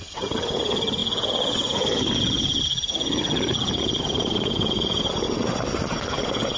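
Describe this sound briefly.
Jungle ambience: high, steady insect trilling over a lower rumbling noise.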